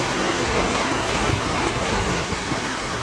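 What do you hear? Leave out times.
Kern River rapids rushing over rocks: a loud, steady rush of whitewater.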